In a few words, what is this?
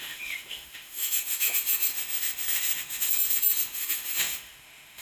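fur scraping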